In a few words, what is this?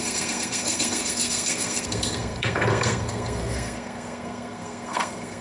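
wire brush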